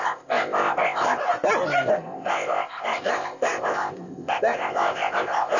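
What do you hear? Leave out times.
Many Indonesian village dogs (anjing kampung) in their kennels barking together in a continuous, overlapping din, excited as they wait to be fed.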